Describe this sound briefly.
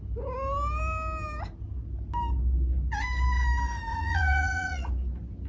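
Domestic cat meowing.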